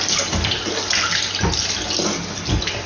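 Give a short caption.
Kitchen tap running into a stainless steel sink while a whole trout is rinsed by hand under the stream, with splashing and sharp knocks of the fish and hands against the steel sink and drainer.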